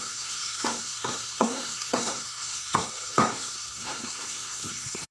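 Minced mutton and liver sizzling in oil in a nonstick frying pan while a wooden spatula stirs it, scraping the pan in repeated short strokes, as the ground spices are fried in. The sound cuts off abruptly near the end.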